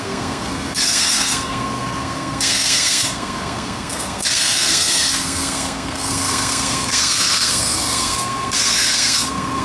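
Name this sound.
grinding wheel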